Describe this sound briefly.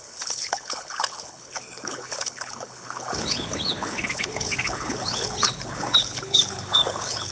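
Birds calling in a mangrove forest.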